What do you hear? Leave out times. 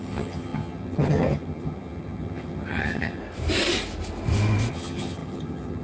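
Scattered light clicks and knocks of small parts being handled on a workbench.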